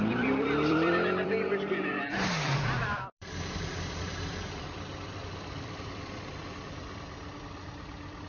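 An engine revving, its pitch climbing for about two seconds, then a rush as it speeds past with the pitch dropping. After a sudden cut a bit over three seconds in, a steady, quieter background noise with a low hum runs on.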